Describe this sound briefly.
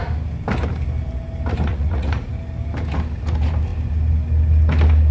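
Jazzy power wheelchair's electric drive motors running with a low hum as the chair drives itself across a concrete floor.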